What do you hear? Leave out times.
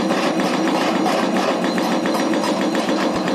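Hitachi hydraulic breakers mounted on Hyundai excavators hammering rock in a rapid, continuous stream of blows over the excavators' diesel engines running.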